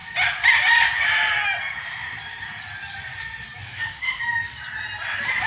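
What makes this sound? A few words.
rooster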